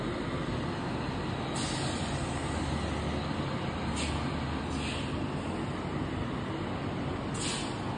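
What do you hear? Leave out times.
Fire trucks' diesel engines idling with a steady low rumble.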